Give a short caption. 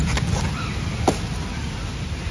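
A steady low rumble, with a few short bird chirps over it. Cardboard and paper rustle and crinkle as a paper-wrapped potted cactus is pulled out of its box.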